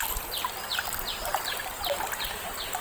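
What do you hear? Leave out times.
Sharp crackles and clicks from handling among dry bamboo stems and leaves over a faint trickle of running water.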